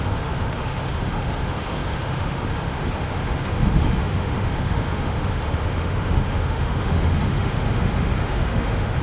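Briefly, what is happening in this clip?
Road traffic.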